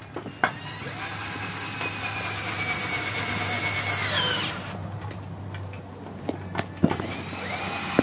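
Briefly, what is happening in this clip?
Cordless drill driving screws into the wooden boards of a pen door. A short burst of the motor.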